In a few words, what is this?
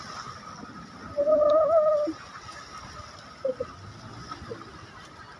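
horn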